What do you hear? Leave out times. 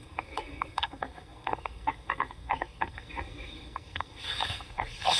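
A dog chewing and gnawing on a hard object, with irregular sharp crunches and clicks from its teeth.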